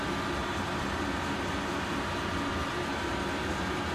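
Milling machine running on its own with the spindle at about 700 RPM, while being run in: a steady whine of several tones over a low rumble, even and unchanging.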